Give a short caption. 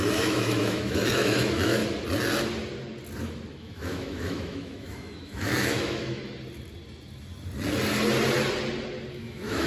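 Monster truck's supercharged V8 revving hard again and again during a freestyle run.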